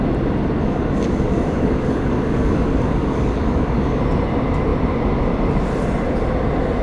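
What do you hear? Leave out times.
Inside a Seoul Metro Shinbundang Line subway car running between stations.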